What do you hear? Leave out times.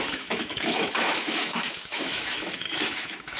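A knife cutting along the taped seam of a long cardboard box, with irregular rasping rips of packing tape and cardboard scraping and rustling.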